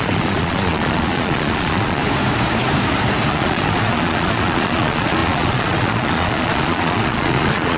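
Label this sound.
floodwater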